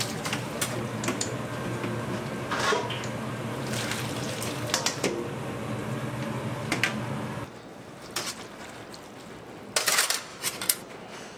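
Tap water running and splashing over noodles in a colander at a stainless steel sink, with clacks of the colander and metal bowls and a steady low hum behind. About eight seconds in it cuts to a quieter room, with a few sharp metal clinks near the end.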